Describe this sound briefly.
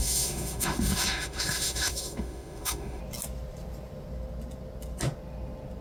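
Small scissors snipping intermittently around a paper sticker.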